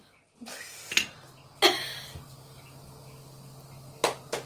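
A few sharp clicks and taps, the loudest about two seconds in with a brief hiss after it, and two more close together near the end.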